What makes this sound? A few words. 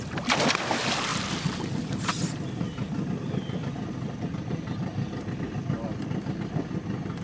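fish splash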